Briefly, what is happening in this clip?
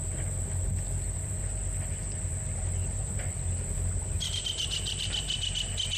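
Insects calling.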